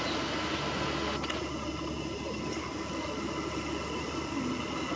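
Steady outdoor background noise with no clear single source, and one sharp click about one and a half seconds in.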